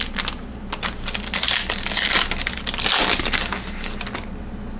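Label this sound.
plastic wrapping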